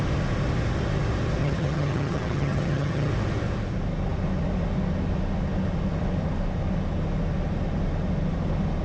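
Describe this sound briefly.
The Continental CD-155 turbodiesel engine and propeller of a Robin DR401 droning steadily in flight, heard inside the cockpit with a rush of air noise.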